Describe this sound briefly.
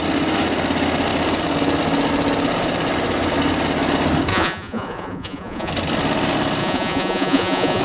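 HighTex MLK600-3020 automatic pattern sewing machine stitching a programmed pattern through heavy lashing-strap webbing, running steadily at a high stitch rate.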